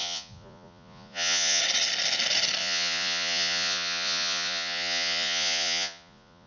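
Aerosol can of shaving foam dispensing into a bowl: a steady hiss of foam spraying out for about five seconds, a brief pause, then the hiss starts again near the end.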